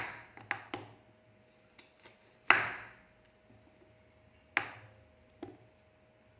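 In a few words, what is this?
knife chopping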